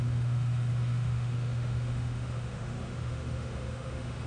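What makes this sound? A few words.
engine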